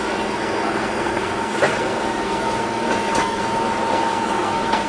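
Stationary Enoden 500-series electric train idling at a platform: a steady hum of onboard equipment with a thin constant tone. A few short clicks come through, the loudest a little under two seconds in.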